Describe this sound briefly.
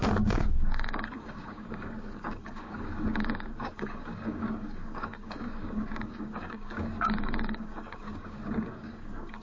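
Paddle strokes and water running along the hull of a one-person outrigger canoe (va'a) under way, with a small swell of splash on each stroke.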